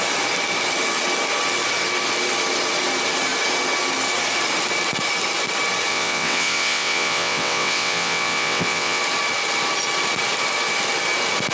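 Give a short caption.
Steady crackling hiss of a stick-welding arc on steel, with a few sharp crackles and a faint steady high-pitched machinery tone underneath.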